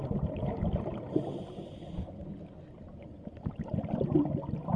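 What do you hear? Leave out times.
Scuba regulator breathing heard underwater.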